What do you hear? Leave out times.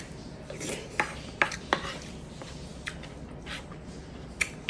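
Close-miked eating sounds: scattered sharp clicks and taps as pork and rice are picked apart by hand on a wooden board.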